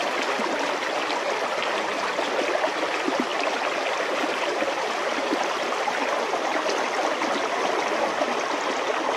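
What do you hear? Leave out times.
Small, shallow creek burbling steadily over stones.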